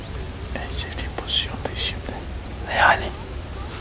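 A man whispering in a few short hushed bursts, the loudest about three seconds in.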